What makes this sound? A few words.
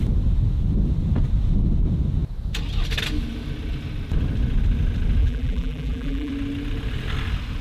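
pickup engine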